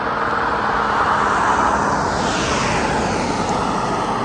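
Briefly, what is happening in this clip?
A car passing close by on the road.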